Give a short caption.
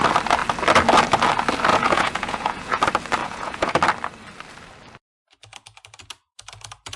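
Sugar cubes crunching and crackling under a slowly rolling car tyre.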